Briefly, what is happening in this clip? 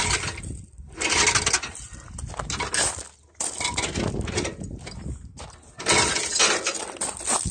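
Rusty steel tie-down chains clinking and rattling irregularly as they are handled, with footsteps crunching on gravel.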